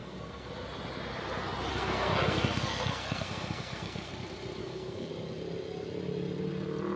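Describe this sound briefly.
Road traffic.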